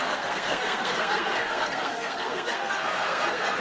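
A large seated audience laughing together, a dense, steady wash of many laughing voices.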